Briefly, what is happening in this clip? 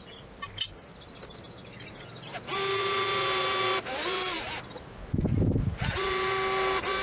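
Cordless drill driving a screw into a timber frame.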